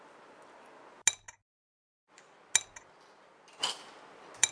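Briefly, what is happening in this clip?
Spoon clinking against a cereal bowl in scattered single strikes.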